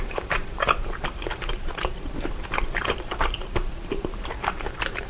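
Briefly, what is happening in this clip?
Close-miked chewing of a last mouthful of food, heard as a continuous run of small mouth clicks and soft crunches.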